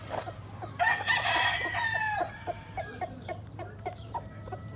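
Gamecock rooster crowing once, starting about a second in: a loud call of about a second and a half that drops in pitch at the end. Around it, short soft clucks repeat several times a second.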